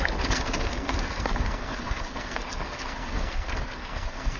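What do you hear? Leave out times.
Wind rushing over an action camera's microphone with a low rumble, mixed with the crunch and clatter of mountain-bike tyres and frame over a rough dirt trail.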